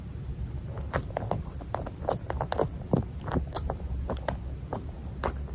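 A sleeping dog smacking and licking its lips: a run of faint, irregular clicks from its mouth lasting about five seconds.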